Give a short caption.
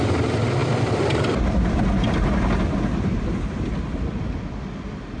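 Automatic car wash heard from inside the car: brushes and water working against the windshield.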